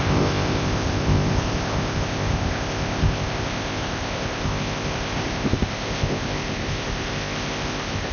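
Steady, even rush of water at Niagara Falls, pouring over the falls and churning in the basin below.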